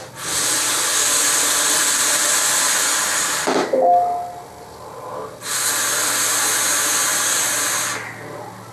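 A long drag on a brass mechanical vape mod fitted with a 0.3-ohm coil: a steady hiss of air drawn through the atomizer for about three and a half seconds. A short throaty sound follows, then a second steady hiss of about two and a half seconds as a large cloud of vapour is breathed out.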